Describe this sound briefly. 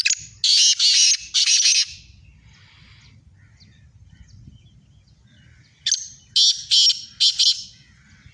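Black francolins calling in a contest.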